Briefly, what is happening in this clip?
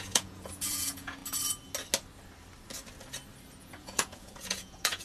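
Cut ceramic tile pieces clinking and knocking against each other as they are handled and set down in a pile, a dozen or so irregular sharp clicks, with rubbing and scraping of tile on tile between them.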